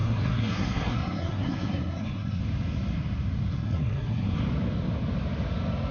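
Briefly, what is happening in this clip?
Jet airliner engines running loud and steady: a heavy rumble with a thin whine held at one pitch through it.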